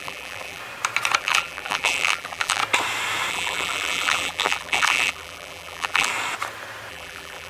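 Handling noise of a camera being moved and repositioned: a scattering of sharp clicks and taps over about five seconds, with a stretch of rustling in the middle.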